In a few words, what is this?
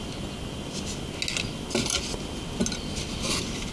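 phone handling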